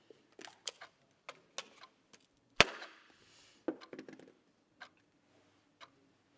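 A clock ticking about once a second, with small clicks of handling at a desk. One sharp knock on the desk about two and a half seconds in, followed by a few quick clicks.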